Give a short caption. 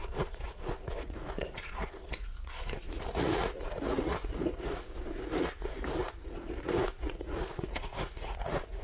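Bites of crumbly frozen whipped ice being crunched and chewed, with many small crisp crackles as the icy chunks break between the teeth.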